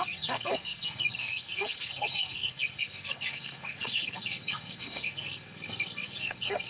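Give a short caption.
Domestic chickens foraging: hens clucking and chicks peeping continuously.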